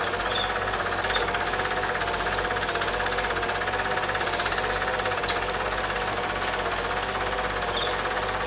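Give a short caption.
A steady, rapid mechanical clatter with a hum under it, unchanging throughout.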